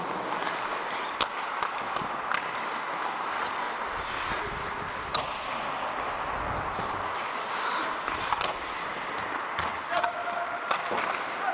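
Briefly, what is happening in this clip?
Ice hockey play from a skating referee's helmet microphone: skate blades scraping the ice and air rushing past the mic, with sharp clicks of sticks and puck.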